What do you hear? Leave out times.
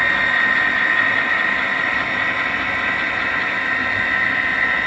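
Model train running on the layout track: a steady whine from the locomotive's electric motor and the rolling of the cars' wheels on the rails.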